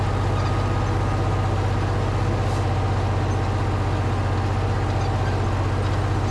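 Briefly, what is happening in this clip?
Tractor diesel engine running at a steady speed, a constant deep drone that does not change.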